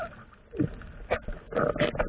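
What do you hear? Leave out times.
Underwater sound picked up by a camera in a waterproof housing: scattered knocks and clicks.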